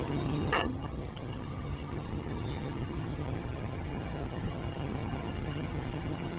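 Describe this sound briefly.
Metal tongs clinking against a smoker's wire grates and a ceramic plate as smoked ribs are lifted out and set down: a few sharp clinks and taps over a steady low hum.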